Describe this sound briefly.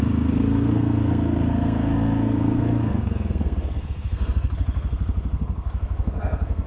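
ATV engine revving up and down under throttle, its pitch rising and falling repeatedly.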